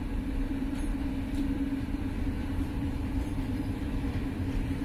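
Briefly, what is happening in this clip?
Passenger coaches of an arriving train rolling slowly past a platform, wheels running steadily over the rails.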